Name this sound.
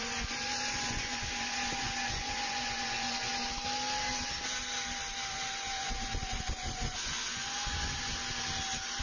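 angle grinder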